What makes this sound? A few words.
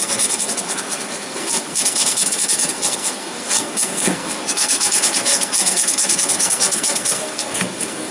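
marker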